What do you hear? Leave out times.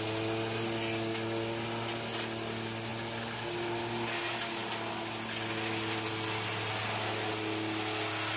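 Belt-driven wood sawdust machine (wood crusher) running under load and grinding wood into sawdust. A loud steady hum and whine sits over a harsh rushing noise that dips briefly a few times.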